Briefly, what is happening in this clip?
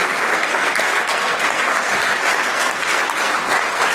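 Audience applauding: many hands clapping in a dense, steady wash that holds at the same level throughout.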